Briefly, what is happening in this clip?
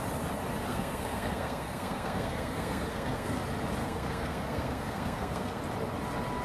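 Class 317 electric multiple unit running along the line, heard from inside the passenger saloon.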